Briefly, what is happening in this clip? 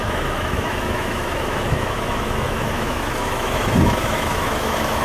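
Traffic noise dominated by a flatbed lorry's diesel engine running close by in slow-moving traffic.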